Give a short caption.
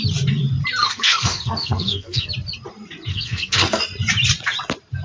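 Chicks peeping over and over in short, high chirps, with backyard chickens clucking.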